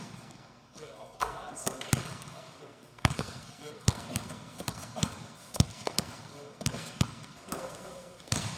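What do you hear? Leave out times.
Basketball bouncing repeatedly on a hardwood-style gym floor during dribbling drills: sharp bounces at an uneven pace, some in quick runs, others spaced out.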